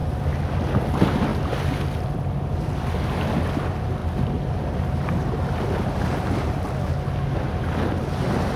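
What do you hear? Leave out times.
Wind buffeting the microphone and small waves washing against a seawall.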